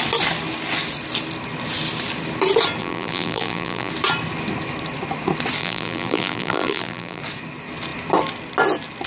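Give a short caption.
Sliced hotdogs and ground meat frying with a low sizzle in a nonstick pan while being stirred.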